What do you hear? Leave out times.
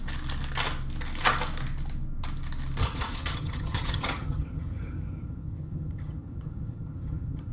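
Plastic-wrapped trading card packs and a cardboard blaster box being opened by hand.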